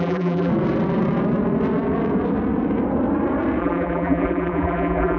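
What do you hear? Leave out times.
Single-engine F-35A Lightning II fighter jet, powered by its Pratt & Whitney F135 turbofan, flying past overhead with loud, steady jet noise. A swirling, phasing sweep dips and rises through the noise as it passes.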